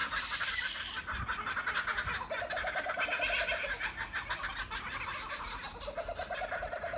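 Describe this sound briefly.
A group of laughing kookaburras calling together, their rapid chuckling notes swelling into loud bouts and dying back in waves.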